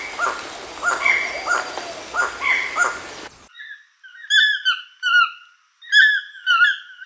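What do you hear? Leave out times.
Toucan calls in three spliced stretches.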